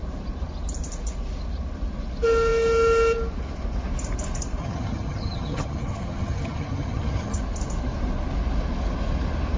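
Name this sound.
diesel locomotive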